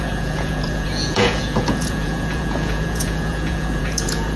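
A tall drinking glass set down on the tabletop with one sharp knock about one and a half seconds in, then a few faint clicks and soft squishes of eating by hand from steel plates, over a low steady hum.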